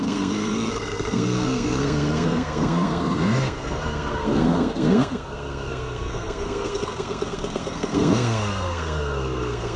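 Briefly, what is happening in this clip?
Honda CR125R's 125 cc single-cylinder two-stroke engine revving up and dropping back over and over as the motocross bike is ridden, its pitch climbing sharply several times.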